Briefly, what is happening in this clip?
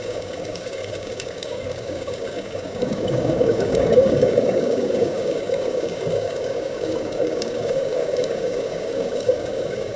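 Underwater noise picked up by a diving camera in its housing.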